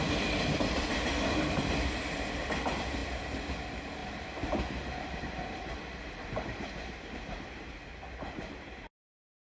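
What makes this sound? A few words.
train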